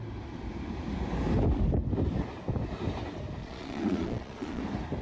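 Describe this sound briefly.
A stainless-steel double-deck electric train passes close by at speed.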